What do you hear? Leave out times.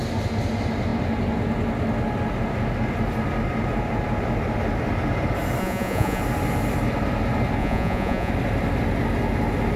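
Two Queensland Rail diesel-electric locomotives, 2414 and 1738, running under power as they pull a passenger train away, a loud steady engine drone with a low hum.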